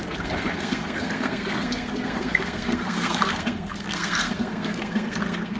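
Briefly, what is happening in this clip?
Used deep-fryer oil pouring from a tipped plastic bucket into a funnel.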